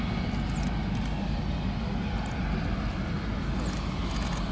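Lockheed U-2S's General Electric F118 turbofan running at low power as the aircraft rolls away down the runway after landing: a steady low rumble with a faint high whine.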